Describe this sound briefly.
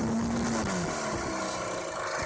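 Evinrude 3 hp two-stroke outboard motor running under way.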